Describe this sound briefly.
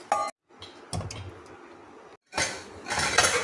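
Water poured into a pressure cooker.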